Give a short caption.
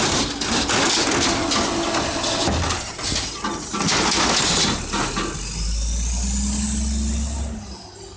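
Mack LE refuse truck with an Amrep automated side loader emptying a cart.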